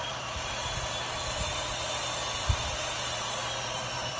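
Cordless drill with a long bit extension running steadily as it drives a washer-head screw up into a glass-rail spigot, with a faint motor whine that dips slightly in pitch near the end. One short knock about halfway through.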